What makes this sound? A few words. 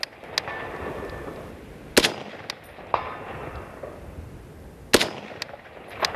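rifle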